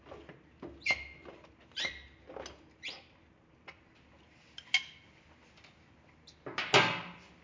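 Oil filter pliers gripping and twisting a spin-on oil filter loose on a Kawasaki FR691V engine: short squeaky scrapes and clicks about once a second. A louder, longer scrape comes about six and a half seconds in.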